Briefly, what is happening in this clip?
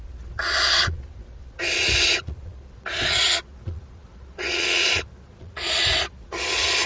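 Barn owl chicks giving their rasping, hissing begging calls, the nestlings' 'snoring' food call.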